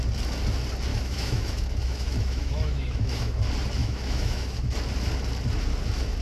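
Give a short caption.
Heavy rain drumming on a moving car's roof and windscreen, over the steady low rumble of the car driving, heard from inside the cabin.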